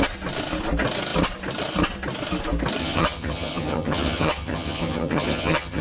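Circa 1926 Reid Type A two-cycle oilfield gas engine with hot-tube ignition running, its exhaust firing with an even beat a little under twice a second.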